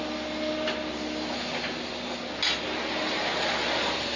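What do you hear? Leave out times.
Sumitomo SH120 hydraulic excavator running while its boom, arm and bucket are worked and the upper structure swings: a steady engine hum with a hydraulic tone that comes and goes in spells as the controls are moved, and many sharp metallic knocks and clicks.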